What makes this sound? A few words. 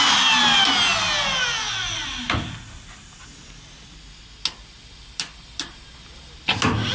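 router motor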